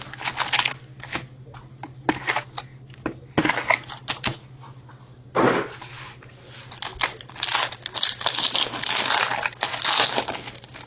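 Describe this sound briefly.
Hands unwrapping a Metal Universe hockey card box: the plastic shrink wrap is slit with a box cutter and pulled off with scratchy rustles, and the cardboard lid is opened.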